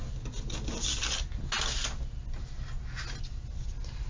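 Pencil scratching on paper as a line is drawn along a clear ruler, in a few short strokes about one and two seconds in, over a low steady room hum.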